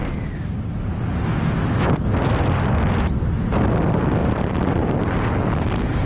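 Wind rushing over the camera microphone while flying under an open parachute canopy. It is a steady, loud rush whose hiss thins out briefly twice.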